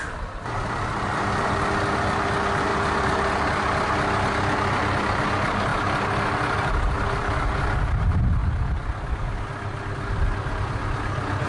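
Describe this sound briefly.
Scania V8 truck engine running at low revs as the tractor unit rolls slowly past, a steady deep engine note throughout.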